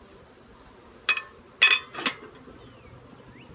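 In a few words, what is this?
beehive frame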